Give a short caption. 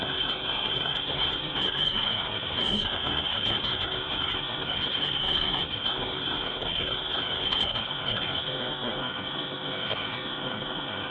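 Jet engines of carrier aircraft running on an aircraft carrier's flight deck.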